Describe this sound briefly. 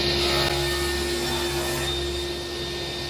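Minimax SC 4 Elite sliding table saw running with a steady whine while a wooden board is pushed through the blade on the sliding carriage.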